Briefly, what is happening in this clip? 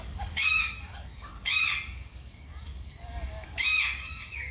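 Indian peafowl calling.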